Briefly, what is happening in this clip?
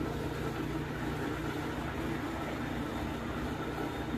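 Electric countertop food processor switched on and running at a steady speed, its motor humming as it blends a coconut cupcake batter of butter, sugar, buttermilk and eggs.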